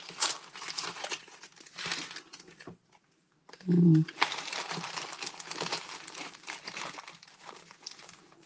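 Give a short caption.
Rummaging through a tin of buttons: plastic bags crinkling and loose buttons clicking against each other, in several stretches with short pauses.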